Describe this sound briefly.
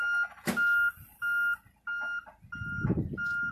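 Backhoe loader's reverse alarm beeping steadily at an even rate as the machine backs up, over loud, uneven low rumbling surges from its diesel engine working under load.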